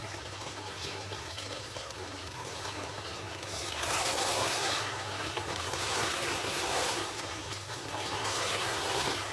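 Chicken masala sizzling as it fries dry in its own oil in an aluminium pot, its water cooked off. From about halfway, a wooden spoon stirs it, bringing louder stretches of sizzling and scraping.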